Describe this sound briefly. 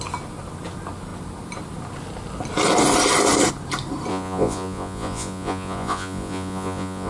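Eating sounds from a porcelain bowl of nameko mushroom soup and chopsticks.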